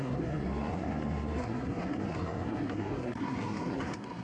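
Steady rumbling noise of a roadside deep-frying stall mixed with street traffic, heaviest in the first couple of seconds, with a few light metal clicks of tongs and wire baskets. The sound shifts briefly about four seconds in.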